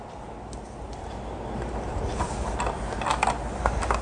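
Soft handling noise of plastic parts: a hologram projector's black plastic base being flipped over and set down on its clear plastic pyramid, with a few light clicks in the second half.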